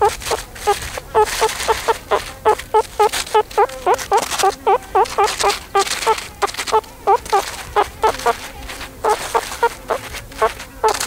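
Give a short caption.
Meerkats calling.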